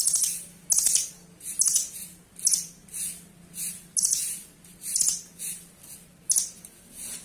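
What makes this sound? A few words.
nuthatch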